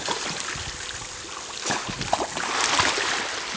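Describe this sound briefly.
Penguins splashing and paddling as they swim at the surface of a pool.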